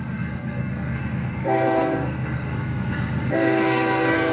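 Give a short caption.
Freight locomotive horn sounding the crossing signal.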